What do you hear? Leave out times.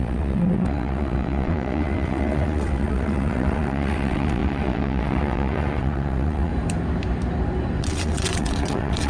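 Steady low background rumble.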